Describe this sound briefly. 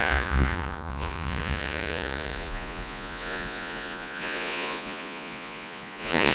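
Traxxas X-Maxx electric RC monster truck running on asphalt.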